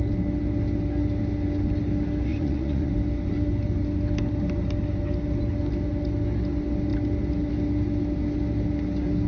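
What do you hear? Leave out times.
Inside the passenger cabin of a Boeing 767-300ER taxiing: a steady low drone of the engines at taxi power, with a constant hum running through it.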